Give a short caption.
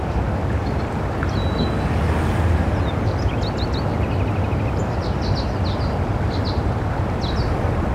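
Outdoor ambience.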